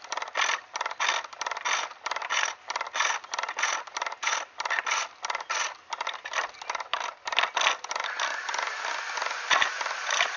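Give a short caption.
A skew chisel cuts a spinning maple blank on a foot-powered pole lathe: quick, rhythmic scraping cuts with short gaps between strokes.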